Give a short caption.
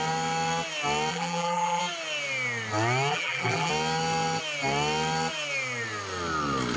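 Mitsubishi TL33 two-stroke brush cutter engine revved hard from idle on the throttle and held at high speed.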